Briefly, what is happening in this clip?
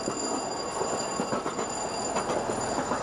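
Miniature train in motion, heard from a riding passenger car: a steady rumble and clatter of the cars running on 7.5-inch gauge track.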